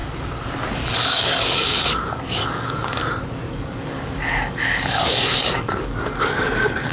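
Aerosol can of whipped cream spraying: two short hisses of about a second each as the nozzle is pressed.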